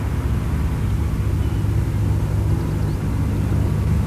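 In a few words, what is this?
engine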